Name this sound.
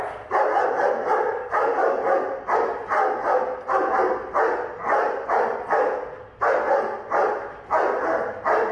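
dog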